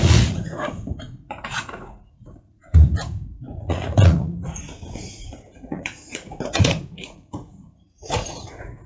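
Cardboard packaging being handled and rustled, with small cardboard boxes knocked and set down on a tabletop; the sharpest knock comes about three seconds in.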